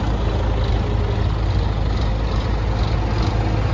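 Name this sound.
tractor engine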